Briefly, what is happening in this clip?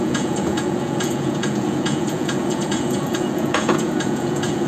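A metal slotted spoon scraping and clinking against a wok as it turns and lifts turon (banana and glutinous-rice spring rolls) out of hot frying oil, over a steady sizzle.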